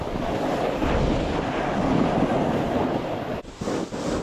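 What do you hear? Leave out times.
Snowboard sliding and scraping over snow while riding downhill, with wind rushing on the microphone.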